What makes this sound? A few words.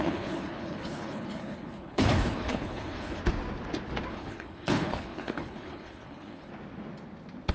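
fireworks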